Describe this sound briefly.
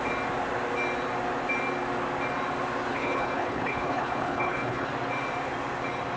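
A train rolling past with a steady rush of wheels on rail.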